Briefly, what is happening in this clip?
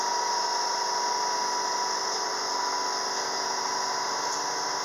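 Inside an MRT300 diesel railcar under way: a steady whine from the drive slowly rising in pitch as the car gathers speed, over the running noise of wheels on rail.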